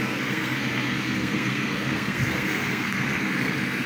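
Steady background hiss with a faint low hum, and one light click just after the start.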